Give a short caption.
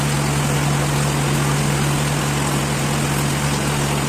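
A steady low machine hum with a hiss over it, from a small motor running without change.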